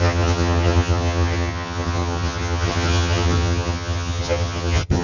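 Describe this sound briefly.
Small sea waves lapping and sloshing, over a low, unsteady rumble and a few faint clicks.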